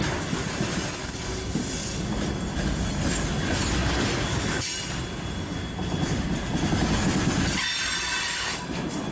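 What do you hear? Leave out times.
Container flatcars of a freight train rolling past close by: a steady loud rumble and clatter of steel wheels on the rails, with a thin high squeal from the wheels running through it.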